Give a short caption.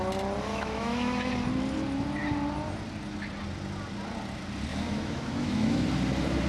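Nissan Maxima's V6 engine driven hard around a cone course, its pitch rising and falling as the car accelerates and slows through the turns.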